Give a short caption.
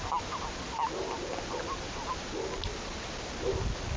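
European common toads (Bufo bufo) calling in the breeding season: a scattering of short, soft croaks at irregular intervals over a steady hiss.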